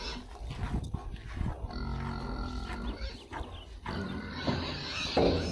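Pigs grunting at feeding time, crowding in for their feed, with one loud short sound about five and a half seconds in.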